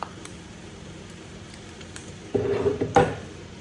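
Handling noise of a metal brake master cylinder and its pushrod: a few light clicks, then a brief squeaky rubbing about two and a half seconds in, ending in a sharp knock as the cylinder is set down on the table.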